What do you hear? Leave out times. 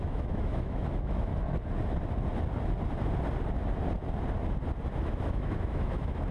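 A car driving steadily at cruising speed on an open road: a continuous rumble of wind and road noise, strongest in the low end, as heard from a camera mounted outside on the car.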